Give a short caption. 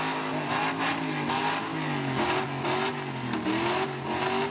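Holden HK Premier's engine held at high revs in a burnout, its rear tyres spinning and smoking with a steady hiss.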